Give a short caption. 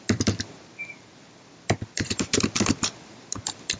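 Typing on a computer keyboard: quick, irregular runs of key clicks.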